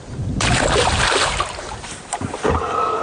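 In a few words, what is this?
fish splash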